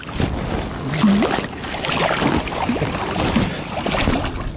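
Water splashing irregularly as a hooked steelhead thrashes at the river surface while being netted.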